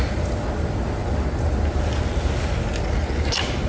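A knife cutting through a soft, wet clay slab on a work table, heard as two short faint scrapes, one at the start and one near the end, over a steady low hum.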